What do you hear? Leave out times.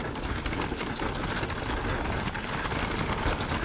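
Electric mountain bike ridden fast down a rocky dirt trail: continuous tyre noise over dirt and stones, with the bike rattling and frequent small knocks from bumps.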